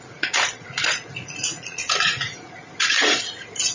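Metal spatula scraping and clinking against a plate as it mashes and spreads a moist spice paste: about five separate strokes, the loudest about three seconds in.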